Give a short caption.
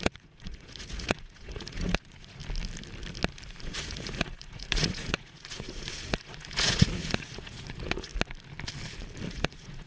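Skis swishing through deep powder snow in a series of turns, each turn a surge of hiss, with scattered sharp clicks and crackles.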